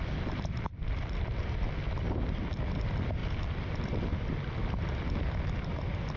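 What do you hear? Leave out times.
Storm wind blasting across the microphone with heavy rain, a loud steady rush of noise with a few momentary breaks.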